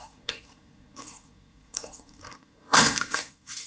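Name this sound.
zipper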